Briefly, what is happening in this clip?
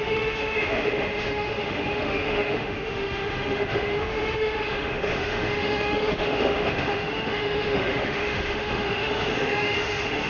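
Freight cars of an intermodal train carrying truck trailers rolling steadily past: steel wheels rumbling on the rails under a continuous, slightly wavering whine, with scattered faint clicks.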